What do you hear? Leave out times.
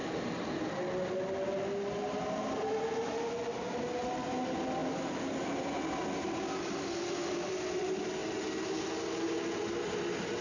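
Kintetsu electric train pulling out along the platform: its traction motors whine and rise steadily in pitch as it accelerates, over wheel and rail noise.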